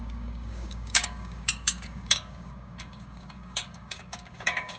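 Sharp, irregular metallic clicks and taps of a 15 mm socket being fitted onto a rear brake caliper bolt, over a low steady hum.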